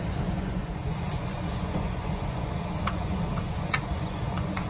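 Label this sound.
hand tools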